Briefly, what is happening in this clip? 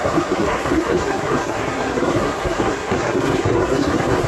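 Steady mechanical background rumble with a faint hum, without speech.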